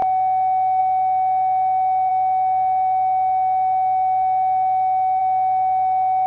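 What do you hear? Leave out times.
A loud, steady reference test tone, a single unwavering pitch laid down with the program slate at the head of a videotape.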